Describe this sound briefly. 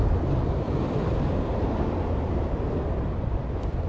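Surf washing and breaking over the rocks of a sea jetty, with wind buffeting the microphone in a steady low rumble.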